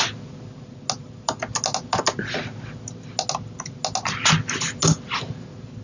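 Typing on a computer keyboard: irregular runs of keystrokes, the loudest click about four and a half seconds in, with a short hiss at the very start.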